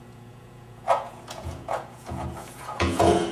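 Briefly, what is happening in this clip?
A taped stack of wood knocking and rubbing on a scroll saw's metal table as it is positioned and the blade is threaded through the entry hole and clamped: a handful of light knocks and scrapes.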